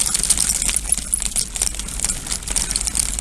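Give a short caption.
Wind buffeting the microphone of a bike-mounted camera, with the crackle and rattle of a mountain bike rolling over a gravel dirt track.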